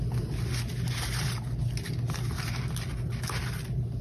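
Paper sticker sheets rustling and crinkling as hands handle them and peel off a letter sticker, with a few light clicks and taps, over a steady low hum.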